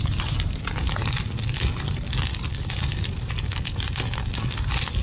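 A heap of dry leaves burning, crackling with quick, irregular pops and snaps over a steady low rumble.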